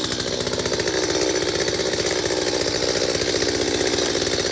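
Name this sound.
chainsaw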